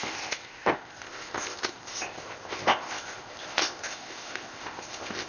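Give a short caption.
Keys jingling and the clicks and knocks of a building's entrance door being opened and passed through on foot.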